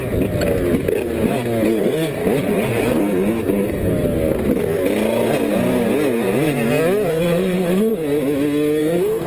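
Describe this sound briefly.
Yamaha YZ125 single-cylinder two-stroke motocross engine, heard close up from the bike being ridden, its pitch climbing and dropping again and again as the throttle is worked around the track.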